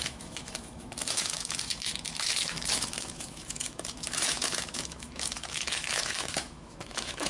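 A trading-card booster pack's plastic wrapper being torn open and crinkled by hand, in four bursts of rustling with short pauses between them.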